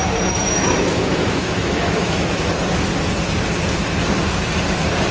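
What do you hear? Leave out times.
Empty covered freight wagons rolling past close by: a steady rumble of wheels on the rails.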